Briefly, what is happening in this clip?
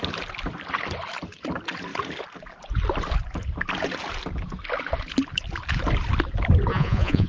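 Kayak paddle strokes splashing in lake water, with water sloshing against the plastic hull in an irregular, continuous wash.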